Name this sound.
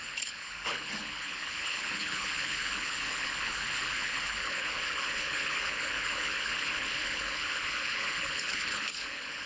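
power saw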